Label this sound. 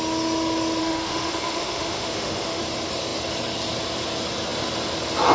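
vacuum cleaner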